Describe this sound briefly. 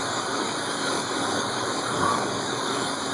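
Haas CNC vertical milling machine cutting a metal plate with a small end mill under flood coolant.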